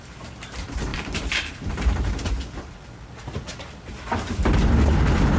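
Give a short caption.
Heavy firewood log rounds being handled inside a horse trailer: a few knocks of wood on the trailer.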